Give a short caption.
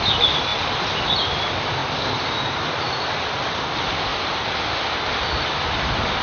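Outdoor garden ambience: a steady hum of distant traffic.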